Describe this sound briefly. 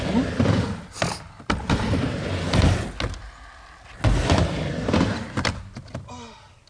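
Skateboard riding a miniramp: wheels rumbling across the ramp surface, broken by sharp clacks and knocks as the tail and trucks hit the deck and coping. Several short runs, with brief quiet breaks between them.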